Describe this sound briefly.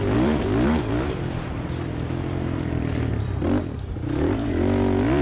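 Sport quad (ATV) engine being ridden around a dirt motocross track, revving up and down continuously, its pitch rising and falling with throttle and gear changes.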